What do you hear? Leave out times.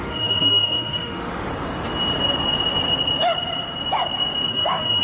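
Munich low-floor tram rounding a curve in the street.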